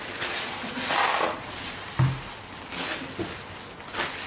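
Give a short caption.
Handling noises: a few short rustles.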